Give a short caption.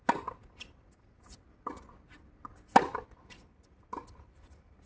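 Tennis ball being hit back and forth on a hard court.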